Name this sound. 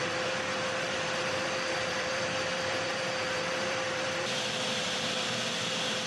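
CNC spindle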